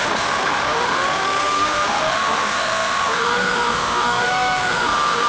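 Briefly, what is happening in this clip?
Emergency alert siren wailing over a loud hiss.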